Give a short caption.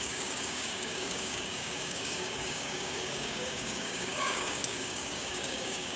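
Heavy monsoon rain falling steadily and splashing on a wet concrete surface.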